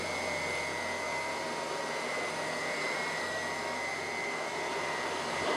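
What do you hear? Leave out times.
Early-1940s Royal Model 131 upright vacuum cleaner switched on.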